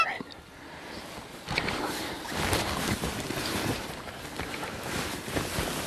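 A loud nasal deer bleat from a hunter's hand call ends just after the start, its pitch dropping slightly. Then come rustling footsteps and brushing through undergrowth, with scattered small cracks and scuffs.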